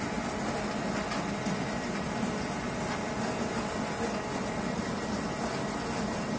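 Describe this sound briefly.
Mobile apple press machinery running steadily while milling apples, its mill feeding crushed pulp down a chute into the press tray, with a steady mechanical hum and a couple of brief knocks.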